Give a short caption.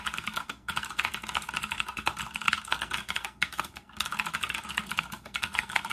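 Fast, continuous typing on a Corsair K70 LUX mechanical keyboard with Cherry MX Blue clicky switches: a dense stream of key clicks.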